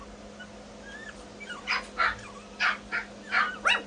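Brussels griffon puppies whining thinly, then yipping: about six short, sharp yaps in quick succession from about two seconds in.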